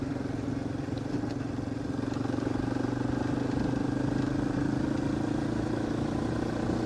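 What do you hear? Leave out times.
Yamaha Warrior quad's single-cylinder four-stroke engine running at a steady, moderate pace on a dirt road.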